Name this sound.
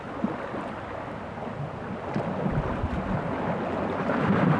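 waves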